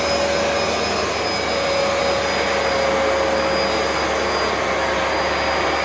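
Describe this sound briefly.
Vax upright carpet washer running steadily, a constant motor whine with a steady hum, its level swelling and easing slowly as it is pushed back and forth over carpet.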